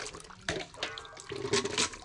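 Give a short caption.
Water sloshing and splashing in a metal bucket as green mangoes are turned and rubbed by hand to wash them, in uneven surges with a few sharper splashes.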